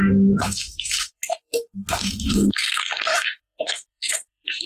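A metal fork stirring a moist mixture of crumbled tofu, spinach and shredded crab sticks in a glass bowl. Wet squishing comes with many irregular taps and scrapes of the fork against the glass.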